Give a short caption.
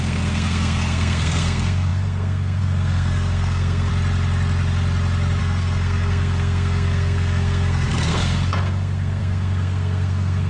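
Komatsu PC60-5 excavator's diesel engine idling steadily.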